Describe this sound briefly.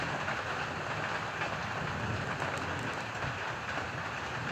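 Steady rain falling in a summer thunderstorm, an even rushing hiss with brief low rumbles now and then.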